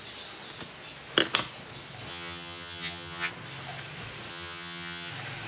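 A few sharp crinkles and clicks from a plastic ketchup sachet being handled and opened, the loudest pair about a second in, over a steady low hum.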